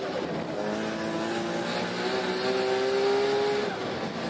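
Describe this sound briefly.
Turbocharged RB26 straight-six (T04Z turbo) in a Toyota Altezza race car under hard driving, heard from inside the cabin. The engine note climbs in pitch and drops back again and again as it accelerates and comes off the throttle.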